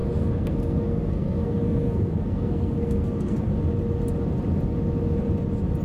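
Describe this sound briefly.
Steady cabin noise of an Airbus A320-214 on landing, heard from a window seat over the wing: a deep, even rumble with a held tone above it that pulses on and off, and a fainter higher tone.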